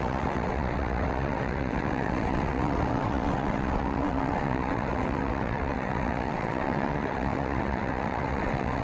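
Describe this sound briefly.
Steady traffic noise from a busy multi-lane road, with vehicles passing.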